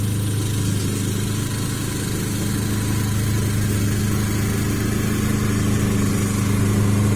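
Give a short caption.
Ferrari 95RS compact tractor's Lombardini diesel engine running steadily under load, driving its rear-mounted PTO brush cutter through weeds.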